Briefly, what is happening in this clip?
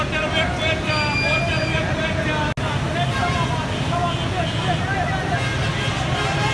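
Men's voices talking, untranscribed, over a steady low rumble of street traffic and idling vehicle engines.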